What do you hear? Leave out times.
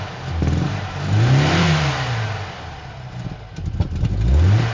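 An old Volvo 140-series car's engine is cranked and catches.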